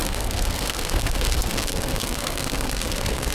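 Rain heard while riding: many sharp, scattered raindrop ticks close to the microphone over a steady low rumble of wind and wet-road noise.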